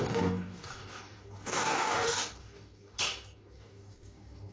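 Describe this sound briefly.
A plastic basin handled on a tiled floor while its bath water is changed.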